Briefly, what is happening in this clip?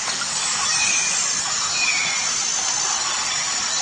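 Tropical jungle soundscape: birds chirping and calling over a steady high insect drone.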